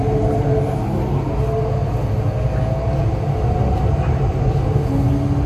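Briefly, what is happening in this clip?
MTR East Rail line R-Train pulling out of a station and accelerating, heard from inside the carriage: its traction motors whine in several tones that rise slowly in pitch over a steady low rumble of the running train.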